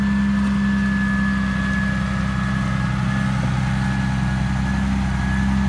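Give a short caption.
Diesel engine of a sugarcane harvester running steadily.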